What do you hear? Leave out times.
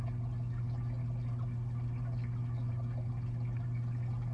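Aquarium filter pump heard underwater inside the tank: a steady low hum with the noise of moving water over it.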